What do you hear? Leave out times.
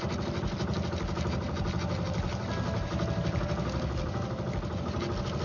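A fishing boat's engine running steadily, with an even, unchanging drone.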